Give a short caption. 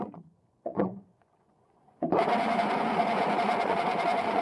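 Waverunner Mark 3 bait boat's electric drive motors whirring with a steady hum, heard underwater, running in spurts.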